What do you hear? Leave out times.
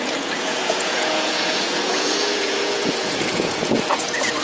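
Premixed 50/50 antifreeze coolant pouring in a steady trickle from a plastic jug into a truck's coolant filler neck, topping off the cooling system after a thermostat replacement.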